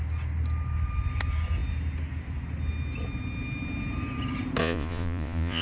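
Small electric RC rock crawler working its motor to climb a rock face, a thin steady whine over a low rumble. About four and a half seconds in there is a single sharp clatter as the crawler tips over against the rocks.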